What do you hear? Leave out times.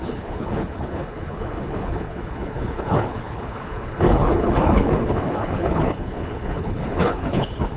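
Car driving on the road, heard from inside the cabin: a steady low rumble of road and engine noise.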